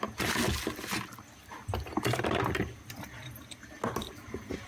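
Rustling and handling noise from hands working over a disassembled smartphone and its parts on a workbench, in two short stretches, then a sharp click about four seconds in and a few light ticks near the end.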